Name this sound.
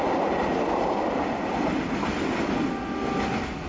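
passenger train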